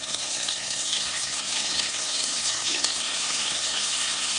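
Flour-coated fish fillets deep-frying in hot oil in a pot: a steady, bubbling sizzle that grows a little louder about one and a half seconds in. This vigorous bubbling is the sign the oil is hot enough for frying.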